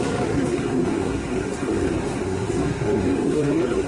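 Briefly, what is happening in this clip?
Fiat-built Y1-type diesel railcar running at speed, heard from inside the driver's cab: a steady running noise with irregular clicks of the wheels over rail joints.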